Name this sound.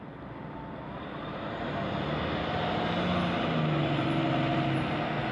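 fire engine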